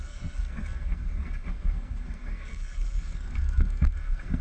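Steady low rumble aboard a fishing boat at sea, with a few short knocks about four seconds in.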